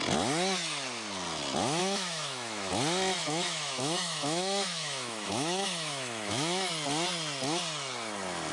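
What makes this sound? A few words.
chainsaw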